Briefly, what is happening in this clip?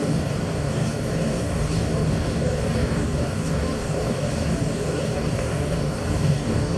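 Jengkol stew simmering in a wok, a steady low hiss and bubble.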